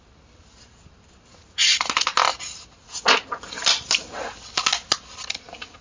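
A page of a hardcover picture book being turned by hand: paper rustling and sliding for about a second, then a run of sharp paper crackles and snaps as the page flips over.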